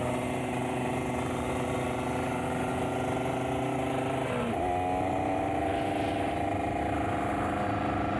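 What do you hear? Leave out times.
Kawasaki Ninja RR 150 two-stroke motorcycle engine running at a steady pitch.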